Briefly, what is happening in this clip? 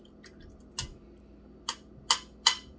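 Small clicks and taps of things being handled.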